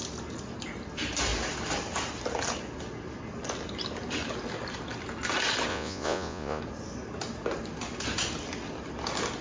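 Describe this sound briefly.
Water splashing and dripping in short, irregular bursts as live blue crabs are lifted by hand out of a plastic basin of water.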